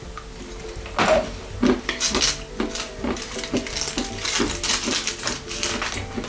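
Foil wrapper of a dark chocolate bar crinkling and crackling in the hands, a quick run of short crackles starting about a second in.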